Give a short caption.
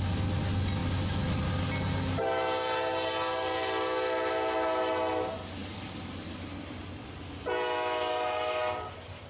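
Freight locomotive horn, on a CSX rebuilt CM44AH, blowing a long blast, a short one and a final long one as the train comes by. After the last blast come the steady rumble and clatter of the freight cars rolling past.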